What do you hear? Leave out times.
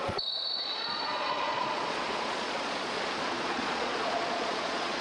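Steady noise of a water polo match in the pool: splashing water and crowd hubbub.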